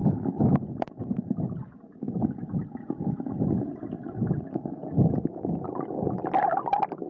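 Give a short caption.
Water sounds picked up by a phone's microphone through its sealed waterproof case as it is dunked in a pool: first a run of knocks and clatters.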